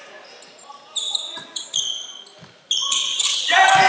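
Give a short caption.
A basketball bouncing on a wooden sports-hall court during live play, with scattered knocks and players' voices calling out, all echoing in the large hall.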